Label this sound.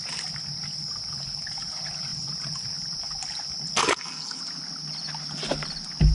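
fish splashing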